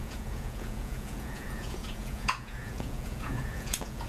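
A pipe smoker drawing and puffing softly on a briar pipe as he relights it with a butane lighter, with two sharp clicks about two and a half and four seconds in, over a steady low hum.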